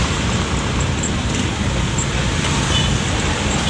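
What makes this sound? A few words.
truck engine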